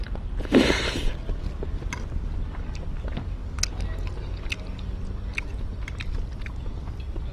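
Someone eating spaghetti: chewing and slurping noodles, with light clicks of a fork and spoon against a ceramic plate. There is a short, louder rush of noise about half a second in, over a steady low rumble.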